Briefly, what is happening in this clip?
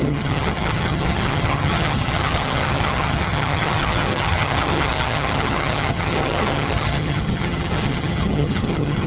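High-pressure water spray hissing against a semi-truck tractor over a steadily running engine.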